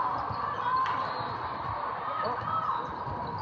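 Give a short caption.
Indoor volleyball rally in a large, echoing hall: ball hits and athletic shoes squeaking on the court, over voices of players and spectators.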